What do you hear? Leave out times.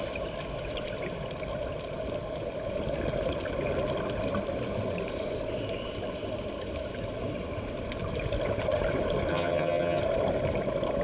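Underwater sound heard through an action camera's waterproof housing: a steady muffled rush with scuba divers' exhaled bubbles gurgling.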